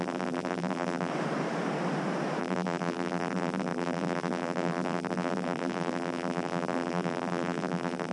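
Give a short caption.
Steady, even rush of flowing stream water, unchanging throughout.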